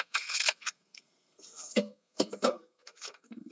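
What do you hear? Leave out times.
Crayon and paper scratching and rubbing on a wooden tabletop.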